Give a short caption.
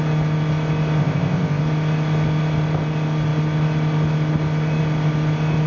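Motorboat engine running steadily under way, heard from on board: an even, unchanging low drone with no change in speed.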